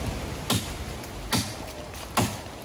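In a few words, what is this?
wood chopping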